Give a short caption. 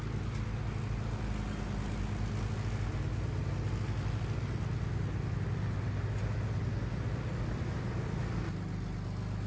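Komatsu D31P bulldozer's diesel engine running under load.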